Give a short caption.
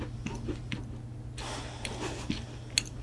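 Close-miked biting and chewing of a protein cookie: a bite.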